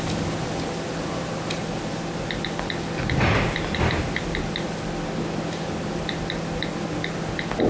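iPad on-screen keyboard clicks: faint, short key-click sounds in bursts of a few quick taps with pauses between, as text is typed. A brief soft noise about three and a half seconds in and a shorter one about seven and a half seconds in.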